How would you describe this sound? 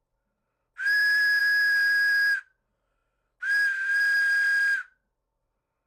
Sound effects > Objects / House appliances
WHSTMech-Blue Snowball Microphone, CU Steam Train Whistle, Acme Windmaster Nicholas Judy TDC
A steam train whistle. Simulated using an Acme Windmaster.
train, Blue-brand, acme-windmaster